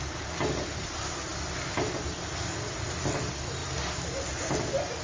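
Paratha frying in ghee on a hot tawa, a steady sizzle, with four light knocks from the metal knife being worked over the paratha on the pan.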